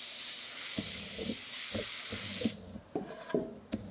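Veda WD-130A all-metal airbrush spraying: a steady hiss of compressed air through the nozzle while the trigger is held. The hiss cuts off suddenly about two and a half seconds in, followed by a few light clicks.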